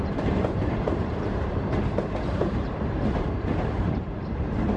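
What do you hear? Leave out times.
Passenger train coaches rolling slowly past on the track, wheels rumbling and clattering over the rails.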